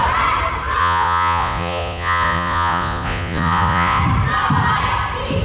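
Basketball dribbled on a gym's hardwood floor, a run of low bounces in the second half, with voices calling out over it.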